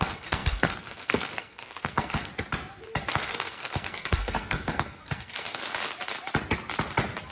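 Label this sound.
fireworks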